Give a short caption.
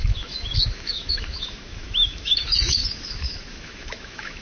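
Small birds chirping in several short, high bursts.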